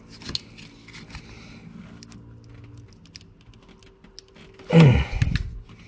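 Light clicking and rattling of a corroded blower motor resistor and its plastic wiring connector being worked by hand, then a sudden louder thump about four and a half seconds in as the stuck connector comes free.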